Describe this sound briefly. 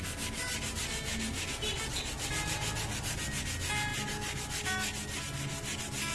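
Sandpaper rubbed by hand over an acoustic guitar's wooden bridge in quick, even back-and-forth strokes, a steady rubbing that sands the bridge down.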